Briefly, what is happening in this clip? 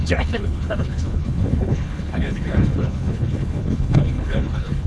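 Motor cruiser's engine running steadily at low speed, a low even hum, with water washing along the hull and wind buffeting the microphone.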